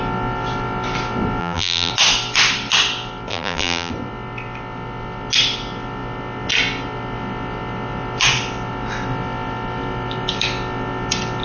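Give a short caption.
Steamed mud crab shell being cracked and broken apart in a series of sharp cracks.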